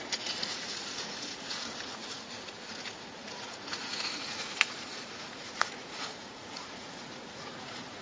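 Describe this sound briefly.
Small metal clicks, clinks and scraping as tin-can engine parts and a thin metal rod are handled and worked with a screwdriver.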